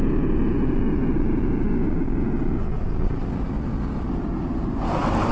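A loud, steady low rumble with a faint whine slowly falling in pitch. About four and a half seconds in, a hissing noise joins it.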